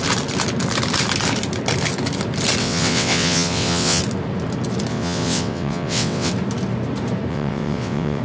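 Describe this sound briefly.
Thin clear plastic packaging crinkling as it is pulled open and handled.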